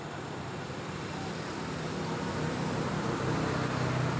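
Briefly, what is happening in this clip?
Passing road traffic.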